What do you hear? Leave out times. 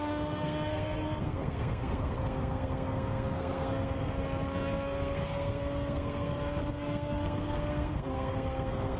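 Motorcycle engine accelerating hard through the gears.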